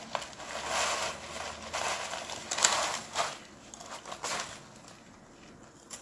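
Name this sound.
bag crinkling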